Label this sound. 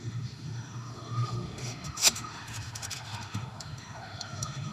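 rooster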